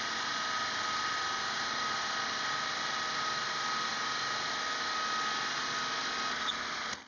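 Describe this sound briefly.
Metal lathe turning a steel bar with a carbide insert: the machine runs with a steady high whine over the hiss of the cut.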